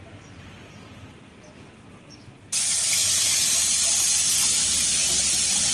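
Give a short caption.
Pressure cooker on a wood fire releasing steam through its weight valve.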